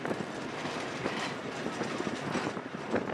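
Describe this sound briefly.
Vintage tram running along its tracks, its wheels clicking and clattering over the rails.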